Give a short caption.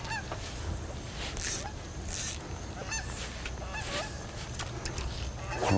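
Geese honking repeatedly in short, irregular calls, over a steady low rumble.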